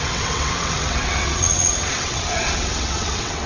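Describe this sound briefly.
A Haas TM-1 CNC vertical mill running with its coolant pump on: a steady hiss of coolant spray over a low machine hum.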